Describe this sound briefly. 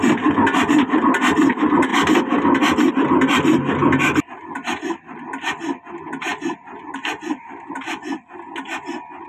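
Old 22 hp black diesel engine of the Ruston type running under load, driving a flour mill: a fast, rasping, rhythmic clatter.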